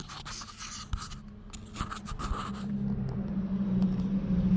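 Scraping, rustling and knocking as a person climbs out of a pickup truck's cab with the camera. From about halfway through, a steady low hum comes in and grows louder.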